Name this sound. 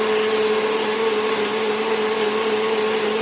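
blender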